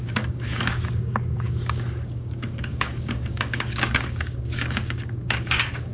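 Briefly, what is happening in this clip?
Extension cord being coiled by hand into a plastic bucket: the cord swishes and knocks against the bucket in a run of scattered clicks and rustles.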